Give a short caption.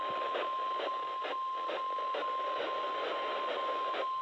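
NOAA Weather Radio warning alarm tone.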